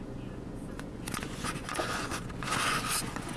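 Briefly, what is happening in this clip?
Handling noise from a handheld camera as it is swung around.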